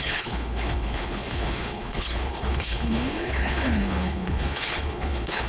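A metal spatula scraping and tossing sliced bitter gourd and scrambled egg around an aluminium wok, several sharp scrapes over a steady sizzle of oil.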